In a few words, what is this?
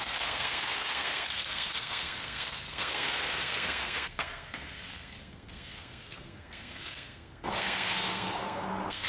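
broom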